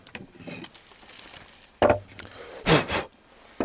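Handling noises: a padded jacket rustling close by with two louder scuffs around the middle, then a short knock of wood on a wooden plank table near the end.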